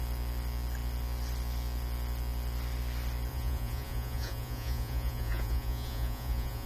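Steady low electrical mains hum, with a few faint rustles as the board book's cardboard pages and fold-out flaps are handled.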